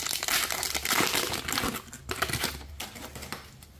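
Foil trading-card booster pack wrapper being torn open and crinkled by hand, in irregular crackly bursts for about three seconds, then quieter.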